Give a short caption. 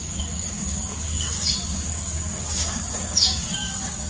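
Outdoor insect drone, a steady high buzz like cicadas or crickets.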